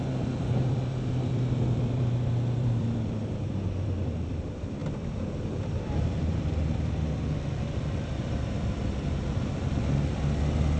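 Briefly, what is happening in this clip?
Motorcycle engine running on the move, heard on board, its pitch rising and falling as the rider opens and closes the throttle through the bends, over a steady rush of wind and road noise.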